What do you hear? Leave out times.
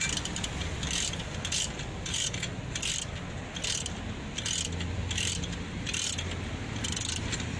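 Socket ratchet wrench on an extension tightening a bracket bolt.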